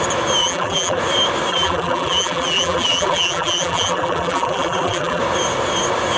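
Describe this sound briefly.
Electric nail drill (e-file) running steadily with a white bit grinding down thick gel polish on a fingernail.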